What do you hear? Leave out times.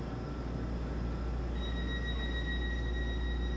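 EMU3000 electric train standing at the platform with a steady low hum from its running equipment.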